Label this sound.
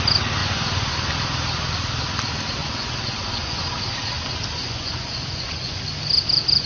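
insect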